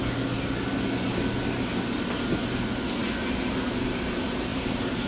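A steady low hum from household machinery, with a faint higher whine over it and a few soft ticks.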